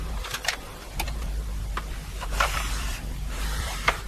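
A vintage NCR desktop computer is being handled and turned around on a workbench: a few sharp clicks and knocks, and several short scrapes as the machine slides across the bench surface, over a steady low hum.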